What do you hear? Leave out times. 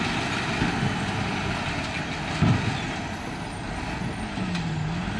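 Heavy diesel construction machinery running: a steady low engine hum.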